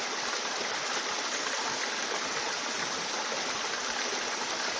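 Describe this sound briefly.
Steady, even rushing hiss that does not change.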